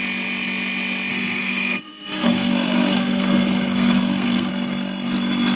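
Milling machine running as an end mill machines the edge of a stainless steel plate: a steady motor hum with a high whine. It cuts out briefly just under two seconds in and resumes quieter.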